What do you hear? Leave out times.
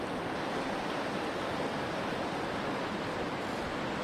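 Steady rush of flowing river water.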